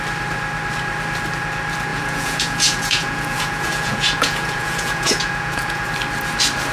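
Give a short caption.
Scattered, irregular clicks and knocks of a dachshund's claws and a blue plastic Hartz frisbee flyer toy on a hard wood-effect floor as the dog mouths and pushes the toy about, over a steady faint hum.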